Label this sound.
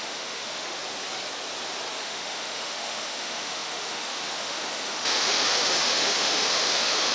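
water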